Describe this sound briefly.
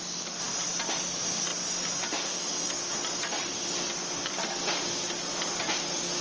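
Brass rifle-case manufacturing machinery running: a steady hiss over dense, rapid clicking and rattling from the screw-fed case line and its mechanism.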